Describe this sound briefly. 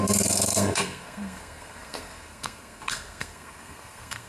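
Fujihan TM-1 electric crimping assist machine running: its motor drives a rack and pinion that works the handles of a mounted hand crimping tool.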